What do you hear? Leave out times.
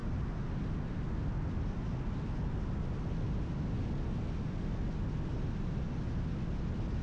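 Moving car heard from a microphone on the edge of its hood, with wind reduction on.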